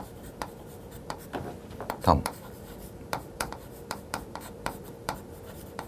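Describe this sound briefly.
Chalk writing on a chalkboard.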